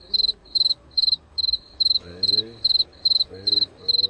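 Cricket chirping steadily, a high-pitched trilled chirp about two and a half times a second, with faint voices underneath.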